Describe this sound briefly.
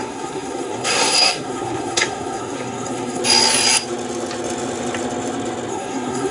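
WEN 3939 9-inch bandsaw with a 1/4-inch blade running with a steady hum, crosscutting thin wooden strips into short pieces.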